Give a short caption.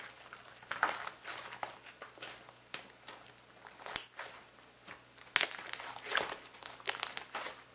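Glossy green slime being kneaded, stretched and pressed by hand, giving irregular sticky pops and squelches.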